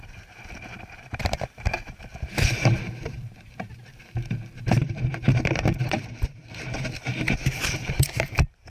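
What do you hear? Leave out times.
Wind rumble and rubbing on a body-worn action camera's microphone as the wearer moves about, with scattered knocks and thumps.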